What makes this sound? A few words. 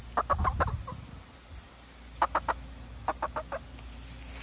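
chicken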